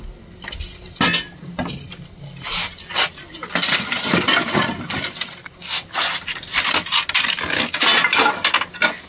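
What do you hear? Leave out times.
A bundle of dry sticks being set down and shifted on the ground.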